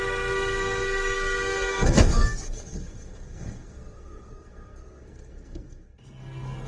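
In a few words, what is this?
car horn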